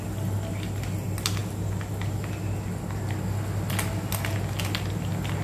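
Steel spoon stirring ice cubes in a glass of soft drink, with irregular small clinks and knocks against the ice and the glass, over a steady low hum.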